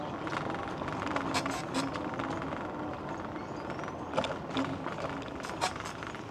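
Wheels rolling along a cracked concrete sidewalk: a steady rumble with a few sharp knocks, the loudest a little past four seconds in.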